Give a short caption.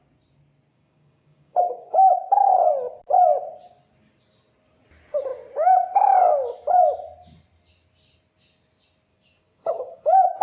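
Spotted dove cooing.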